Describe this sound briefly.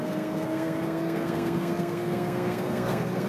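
BMW E46 M3's straight-six engine under hard acceleration, heard from inside the cabin.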